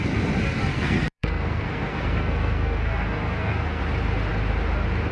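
Riverboat's engine running with a steady low drone under a wash of water and wind noise, broken by a brief gap of silence about a second in.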